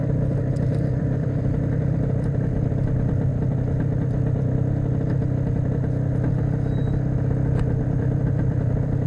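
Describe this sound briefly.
Paramotor engine idling steadily, an even low hum that holds without change.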